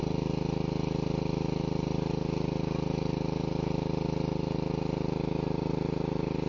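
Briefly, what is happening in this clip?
Small engine of a water pump running steadily at one constant speed.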